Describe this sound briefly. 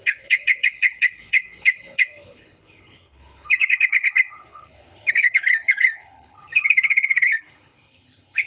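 Yellow-vented bulbul calling loudly.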